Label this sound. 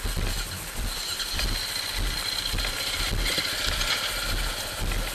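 footsteps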